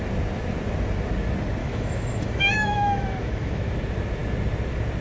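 A stray cat meows once, a short call falling slightly in pitch about two and a half seconds in, over a steady low background rumble.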